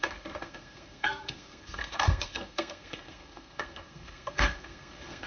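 Scattered light clicks and knocks of a power cord being handled and its plug pushed into a socket, with a low thump about two seconds in and the sharpest click near the end.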